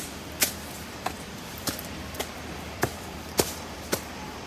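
Footsteps climbing concrete steps, sharp regular steps about two a second.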